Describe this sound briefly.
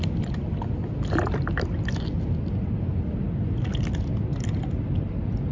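Isopropyl rubbing alcohol poured in a thin stream from a plastic bottle into a plastic cup: a faint trickle with a few small crackles from the plastic.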